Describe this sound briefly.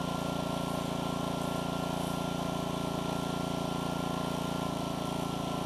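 Honda GCV160 single-cylinder engine running steadily, driving a Troy-Bilt pressure washer's pump as water sprays from the wand.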